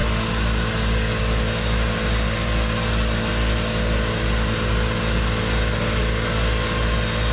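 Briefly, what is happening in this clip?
A rack railway train running steadily.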